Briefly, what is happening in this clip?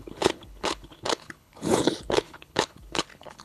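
Close-miked chewing of crunchy gongcai and tripe, a fast run of crisp crunches.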